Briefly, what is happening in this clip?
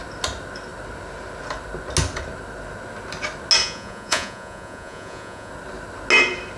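Irregular clinks and knocks of a hand mixer's metal beaters against a stainless steel mixing bowl as batter is scraped off them, the mixer itself not running. A few louder sharp knocks stand out.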